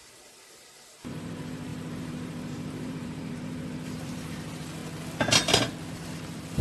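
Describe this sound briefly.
Chicken cooking in its own juices in a covered stainless-steel Saladmaster skillet: starts quiet.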